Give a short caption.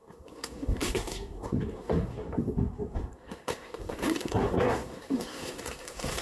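Footsteps and rustling on debris.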